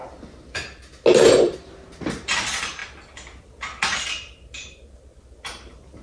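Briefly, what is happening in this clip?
Metal dental hand instruments clinking and knocking as they are handled and put down.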